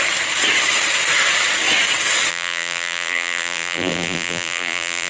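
Fried rice being stir-fried in a wok: a metal spatula scrapes and turns the rice in irregular strokes over a steady frying hiss, with the loudest clatters between three and four seconds in.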